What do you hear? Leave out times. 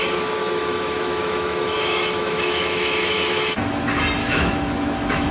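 CNC machining center's steady machine hum with a few held tones.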